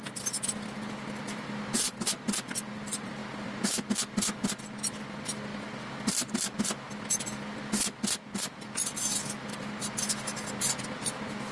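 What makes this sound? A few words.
MIG welder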